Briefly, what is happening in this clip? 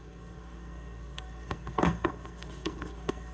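Clicks and knocks from opening the lid of a Cuchen electric rice cooker and handling its empty inner pot.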